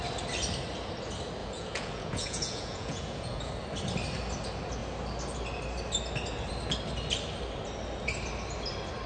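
Basketball game on a hardwood gym floor: a ball bouncing and sneakers squeaking in short bursts, over a steady echoing din of the large hall.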